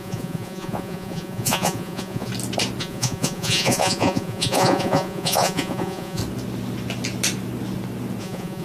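Light, irregular clicks and taps, densest and loudest about four to six seconds in, over a faint steady low hum.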